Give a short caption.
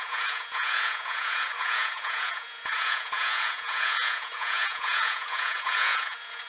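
Singer 401A sewing machine running, stitching fabric at speed in a steady pulsing rhythm.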